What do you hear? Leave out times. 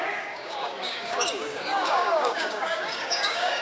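A basketball being dribbled and bounced on a hardwood gym floor, with sneakers squeaking, in a large echoing gym.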